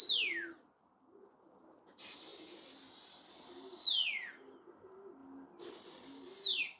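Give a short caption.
Four loud, high whistle blasts, each held on one note.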